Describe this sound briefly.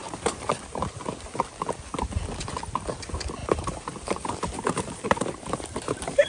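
Hooves of walking horses striking a packed dirt trail in a steady, uneven stream of hoofbeats.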